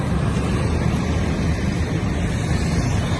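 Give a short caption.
Light road traffic: motorcycles and a car passing over a steady low rumble.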